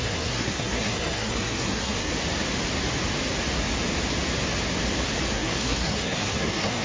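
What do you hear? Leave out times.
Steady rushing of a waterfall: water pouring over a dam wall and crashing onto the rocks and pool below.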